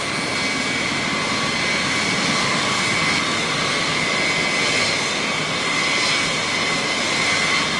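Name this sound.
jet engine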